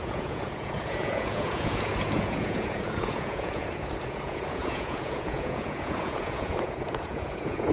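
Car driving slowly along a street: steady low road and engine noise heard from inside the car.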